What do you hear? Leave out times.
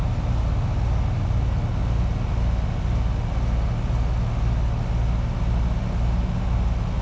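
Carrier heat pump outdoor unit running in cooling: a steady low hum from the compressor and condenser fan, with a slow, even pulse in the hum. The system is running normally on its new capacitor, with pressures of about 128 and 312 that are judged good.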